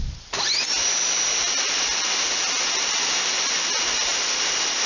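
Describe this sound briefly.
An 1800-watt electric pressure washer running: the motor and pump whine steadily over the hiss of the water jet striking concrete.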